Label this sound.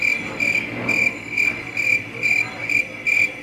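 cricket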